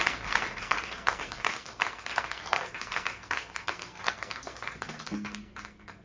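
Light applause from a small audience, individual claps audible, thinning out and stopping about five and a half seconds in.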